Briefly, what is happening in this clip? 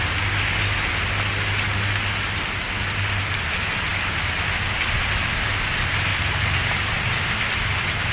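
A steady, even hiss of outdoor background noise.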